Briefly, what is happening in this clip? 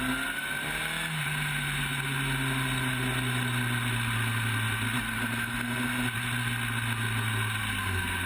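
Sport motorcycle engine slowing down heard from on board the bike, with a constant rush of wind.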